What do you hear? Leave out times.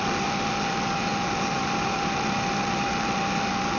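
Small electric water pump running, with a steady whine over water pouring and splashing from its hose.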